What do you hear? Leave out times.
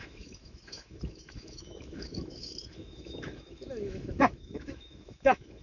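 A pair of bullocks drawing a seed drill through a field.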